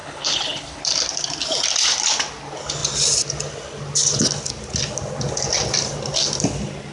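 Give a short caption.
Handling noise: scattered light clicks, taps and rustling as a phone and plastic toys are moved about on a bedspread, over a faint steady hum.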